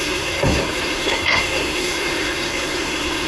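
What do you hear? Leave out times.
Sliced courgette and minced chicken sizzling in a frying pan while a wooden spatula stirs them, knocking against the pan a few times.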